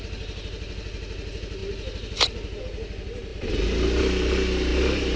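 Yamaha Neo 125 scooter's single-cylinder engine idling with a steady pulse, a sharp click a little over two seconds in, then the engine revs up and the scooter pulls away at about three and a half seconds.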